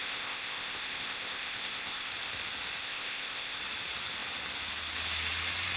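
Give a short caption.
Marinated bulgogi beef sizzling on a hot electric hot plate.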